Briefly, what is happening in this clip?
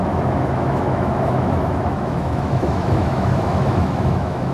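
Steady rumble of a vehicle travelling at highway speed, heard from inside the vehicle, swelling and easing a little.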